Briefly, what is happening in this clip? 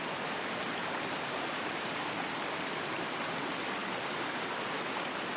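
Creek water running after rain: a steady, even rush of flowing water.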